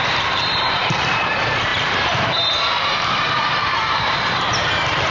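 Steady din of a hall full of volleyball courts: many voices chattering, with scattered ball hits and bounces and a few short high squeaks.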